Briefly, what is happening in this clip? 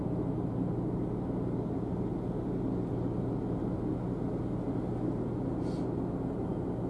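Steady running drone heard inside a passenger train carriage as it runs into a station, with a constant low hum and a few light clicks and rattles scattered through it.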